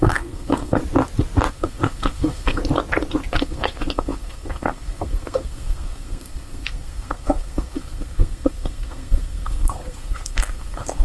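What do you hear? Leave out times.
Close-miked eating sounds.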